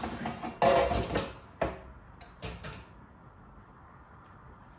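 Kitchen clatter from an air fryer basket and a food container being handled on the counter: one sharp knock with a short ring about a second in, then a few lighter clicks.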